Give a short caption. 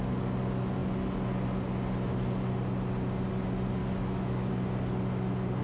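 Ikarus C42 light aircraft's engine and propeller running steadily at climb power, a constant drone with a low hum and a steady overtone above it.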